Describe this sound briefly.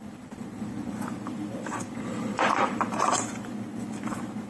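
Small plastic audio connectors and cables being handled.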